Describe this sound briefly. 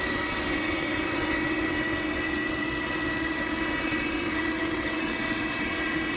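Pulverizer mill of an aluminum-plastic separating plant running steadily while aluminum-plastic blister scrap is fed into it: a loud, even whine with a hum beneath it over a constant hiss.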